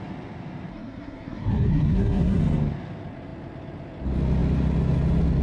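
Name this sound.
engine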